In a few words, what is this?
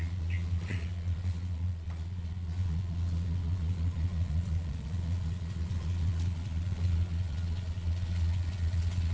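car engine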